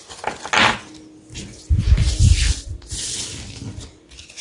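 Tarot cards being gathered up by hand off a table: a sharp card slap about three-quarters of a second in, then low knocks and bumps, and a brief sliding hiss around three seconds in.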